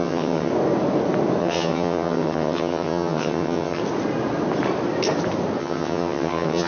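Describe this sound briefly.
Steady, low outdoor background noise with a few faint, scattered clicks and taps.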